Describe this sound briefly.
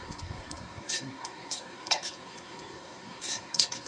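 Irregular light metallic clicks and clinks of a wrench working on the bolts of an air compressor.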